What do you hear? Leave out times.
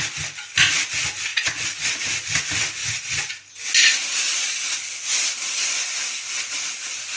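Wooden rolling pin rolled back and forth over shelled walnuts in a plastic bag, crushing them, with the bag rustling and a few sharp knocks along the way.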